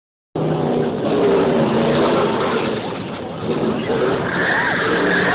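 NASCAR stock car's V8 engine running hard with its rear tyres spinning and squealing in a burnout. It starts abruptly about half a second in and stays loud throughout.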